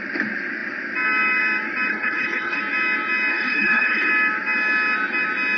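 Car horn sounded in one long steady blast, starting about half a second in and held for about five seconds, over road-traffic noise.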